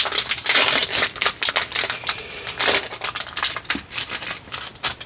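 Metallic foil wrapper of a Pokémon trading-card booster pack being torn open and crinkled by hand: a dense run of crackles that thins out and stops shortly before the end.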